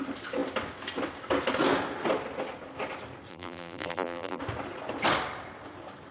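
Irregular clicks, taps and knocks of hands working on the parts of an opened split-type air conditioner indoor unit, with two louder knocks, about one and a half seconds in and again about five seconds in.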